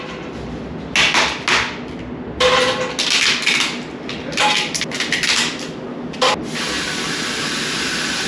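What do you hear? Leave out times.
Kitchen clatter: utensils, a bowl and a wooden cutting board knocked and set down on a stainless steel counter, a long run of sharp knocks.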